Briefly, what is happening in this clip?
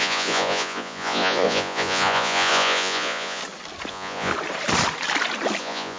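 Someone wading through shallow, ice-covered water: thin ice crunching and breaking with splashing, in irregular steps.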